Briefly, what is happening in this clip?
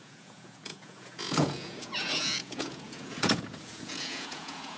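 A door being opened to go outside.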